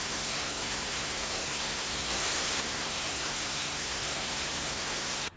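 Steady hiss of white noise, like static, with a slight swell about two and a half seconds in, cutting off abruptly near the end to faint room tone.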